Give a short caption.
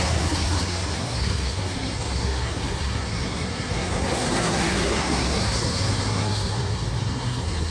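Road traffic passing on a wet street: the hiss of car tyres on wet asphalt swells and fades as about four cars go by, over a steady background of traffic noise.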